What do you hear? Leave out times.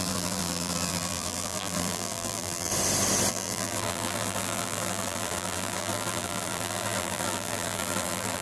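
Engines of a Wood-Mizer portable bandsaw sawmill and a log-loading tractor running steadily. The tone shifts abruptly several times.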